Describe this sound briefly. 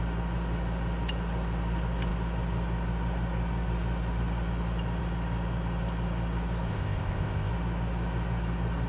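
Steady low mechanical hum with a constant level, with a few faint, light clicks scattered through it.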